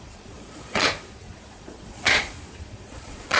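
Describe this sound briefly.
Hands slapping against the body as the arms swing loosely round in a Tai Chi self-massage percussion.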